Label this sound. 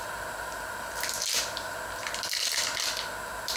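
plastic packaging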